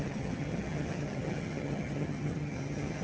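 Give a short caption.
Wind rushing over the microphone of a Kawasaki Ninja 250R motorcycle at highway speed.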